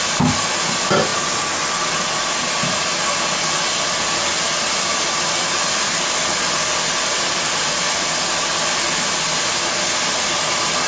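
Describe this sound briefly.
Kitchen tap running steadily into a stainless steel sink while a blender jar is rinsed under the stream.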